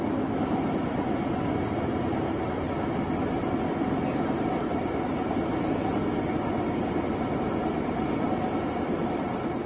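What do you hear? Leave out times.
Overburden belt conveyor running: a steady mechanical rumble of belt and idler rollers with a faint whine on top.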